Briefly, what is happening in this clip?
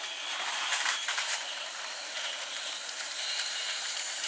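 Battery-powered Trackmaster toy trains running: a steady high whir of small motors with plastic wheels rattling along plastic track.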